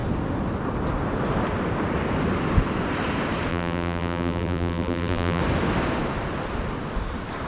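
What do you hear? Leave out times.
Surf breaking on a shingle beach.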